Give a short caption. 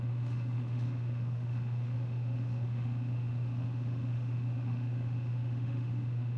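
Demolition excavator's diesel engine running steadily, a low drone with a faint high whine over it, and a few faint knocks.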